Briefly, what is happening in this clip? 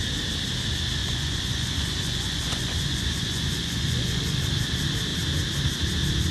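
Steady high-pitched drone of a forest insect chorus, unbroken throughout, with a few faint, brief squeaks now and then.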